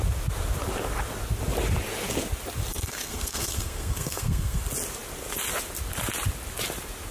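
Footsteps over ground strewn with dry leaves, twigs and bark, as a person walks across the frame and stops beside the wooden floor platform. A sharp click comes just after the start, and irregular soft scuffs follow.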